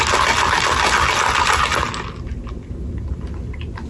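Ice rattling in a plastic cold cup as the drink is swirled to mix it, a rapid clatter that stops about two seconds in.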